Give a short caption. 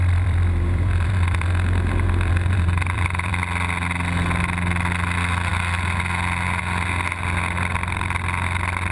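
Piston engine and propeller of a small aerobatic plane heard from inside the open-framed cockpit.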